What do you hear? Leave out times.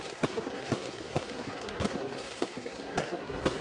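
Fireworks display.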